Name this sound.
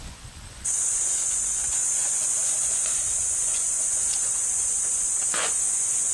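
insects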